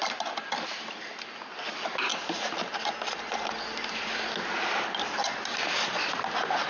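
Screwdriver prying at the metal spring clip on a Renault Mégane heater core's pipe joint: a run of irregular sharp metallic clicks and short scrapes against the plastic housing.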